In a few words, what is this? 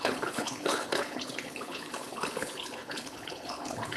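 simmering curry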